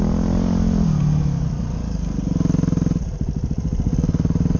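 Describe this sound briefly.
Dirt bike engine heard from the rider's helmet, revving up and easing off again and again as the throttle opens and closes.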